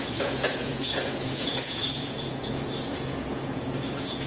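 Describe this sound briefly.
Ferrets scrabbling and wrestling in a plastic tub, their claws scraping the plastic and rubber toys knocking about, making a busy run of irregular clicks, scratches and rustles over a steady low hum.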